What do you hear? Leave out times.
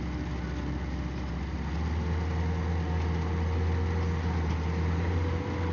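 Caterpillar hydraulic excavator's diesel engine running under load as it digs and loads.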